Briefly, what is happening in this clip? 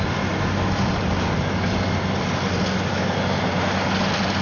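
Dewulf RA3060 self-propelled potato harvester running steadily at work: its 310 hp Deutz six-cylinder diesel drones evenly under a constant rattle from its conveyors as its elevator unloads potatoes into a trailer.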